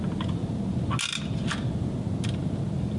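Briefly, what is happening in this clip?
A push-type fiber-optic connector cleaner pressed into MPO adapter ports, giving a handful of sharp plastic clicks, some in quick pairs, as each port is cleaned. A steady low hum runs underneath.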